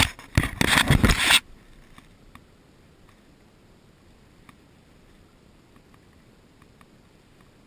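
Loud scraping and rubbing on the camera microphone as a hand handles the head-mounted camera, lasting about a second and a half before cutting off. After that only a faint steady hiss of the flowing river remains.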